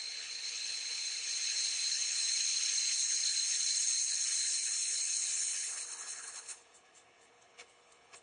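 Overloaded loudspeaker, its passive crossover driven with about 200 watts, putting out a loud hiss with a steady high whistle on top. The sound swells, then cuts off suddenly about six and a half seconds in, leaving only a faint hiss with small crackles.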